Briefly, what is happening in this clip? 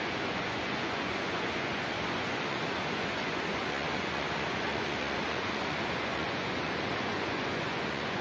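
Steady rainfall, an even, unbroken hiss.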